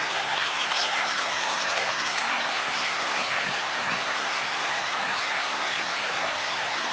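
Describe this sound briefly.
Steady rain falling in a forest, an even hiss of drops with a few louder single drops standing out.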